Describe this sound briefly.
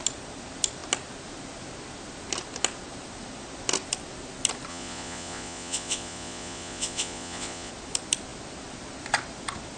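Computer mouse clicking: short sharp clicks at irregular intervals, often in quick pairs, over a faint steady hum.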